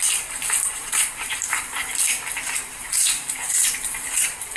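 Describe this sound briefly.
A cat crunching a crisp lettuce leaf.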